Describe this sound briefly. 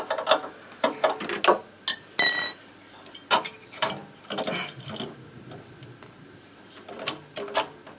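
Metal clicks, knocks and rattles of tools and loose parts being worked on a Motobécane moped engine as it is unbolted and freed from its frame.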